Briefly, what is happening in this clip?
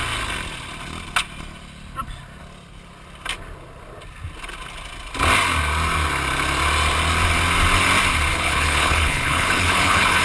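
Yamaha quad ATV engine running on a dirt trail ride.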